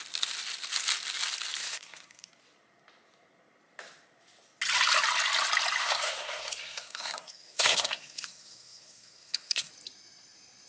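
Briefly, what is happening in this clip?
Plastic cling wrap crinkling in several loud bursts as it is stretched over a tray.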